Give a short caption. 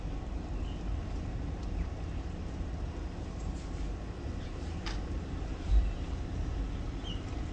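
Steady low kitchen rumble, with a few short sharp clicks of a utensil against the clay pot as fried tofu and pork are set into the soup.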